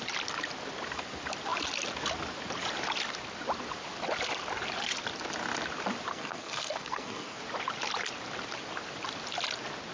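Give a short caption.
Double-bladed kayak paddle strokes through calm water.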